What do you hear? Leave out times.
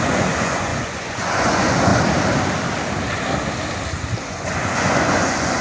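Small waves breaking and washing up a sandy beach.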